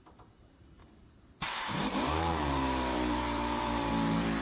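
Pneumatic double-action sander with #240 paper sanding body putty: it starts abruptly about one and a half seconds in with a rush of air hiss and a whine that dips and rises in pitch, then settles into a steady drone. Faint ticks before it starts.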